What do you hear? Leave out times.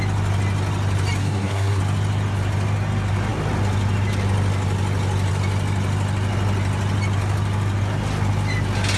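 Engine of a vehicle towing a drag harrow, running steadily at a constant speed, with a few short rattles from the harrow frame and chains.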